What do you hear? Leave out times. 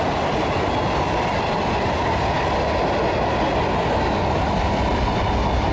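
Freight cars of a CSX freight train (covered hoppers, a tank car and boxcars) rolling past: a steady, loud rumble and clatter of steel wheels on rail.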